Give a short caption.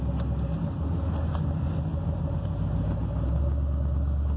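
Dually pickup truck's engine running through its new exhaust (fresh headers and mufflers, no exhaust leaks), under way.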